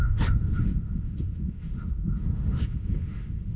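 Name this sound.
bird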